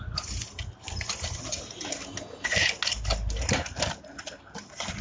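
Plastic-and-card window box of a toy fire engine being handled: irregular sharp clicks, taps and crinkles, with a low rumble of handling noise about three seconds in.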